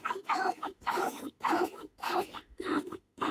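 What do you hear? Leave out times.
A water buffalo being milked by hand.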